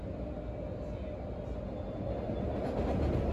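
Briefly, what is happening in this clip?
Running noise heard from inside a moving CTA Orange Line rapid-transit railcar.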